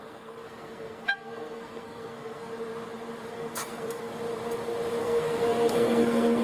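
ET22 six-axle electric freight locomotive hauling tank wagons, approaching and passing close by: a steady hum with two held tones that grows steadily louder as it nears. A single short sharp click sounds about one and a half seconds in.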